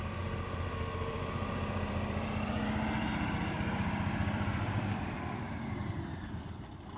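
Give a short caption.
DAF XF106 460 tractor unit's PACCAR MX-13 six-cylinder diesel pulling away and driving past, the engine note rising and falling as it changes gear.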